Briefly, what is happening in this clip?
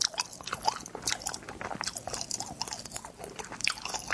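Close-miked mouth sounds of chewing and crunching cloud popping cotton candy, with a dense run of quick crackles and clicks all the way through.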